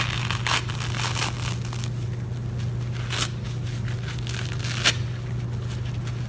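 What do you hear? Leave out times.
A soap-soaked kitchen scrub sponge being torn apart by hand, with irregular wet ripping and crackling and now and then a sharp snap as a piece gives way.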